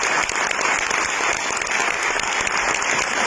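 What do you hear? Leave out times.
Large theatre audience applauding: a dense, steady round of clapping.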